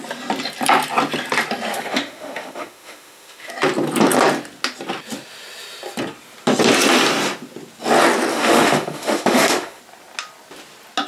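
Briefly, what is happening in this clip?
Bench disassembly of an antique amplifier in a wooden cabinet: the wooden case and panel knock and scrape as they are shifted and worked apart, with sharp clicks and clinks of small metal screws and hardware being handled and set down.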